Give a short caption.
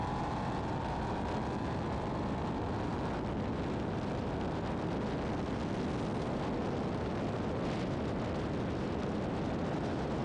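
A tuned car engine at full throttle, climbing in pitch through the gears with brief dips at each shift, under heavy wind and road roar.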